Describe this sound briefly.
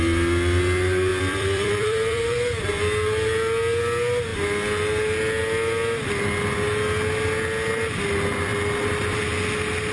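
Kawasaki ZX-6RR's inline-four engine heard from on the bike: the revs fall sharply as it slows for a corner, hold fairly steady through the turn.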